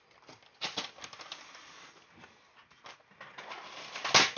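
Hands working a roll of ATG tape along a wooden picture frame and setting it down on the table: soft scattered rustles and clicks, with a louder clatter of handling about four seconds in.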